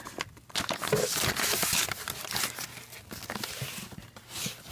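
Cardboard LP record sleeves being flipped through and slid against one another in a wooden record bin: a run of papery rustles and scrapes with a couple of sharper knocks, busiest in the first half and fainter later.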